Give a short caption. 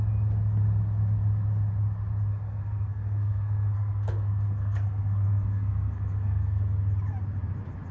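A steady low hum carries throughout.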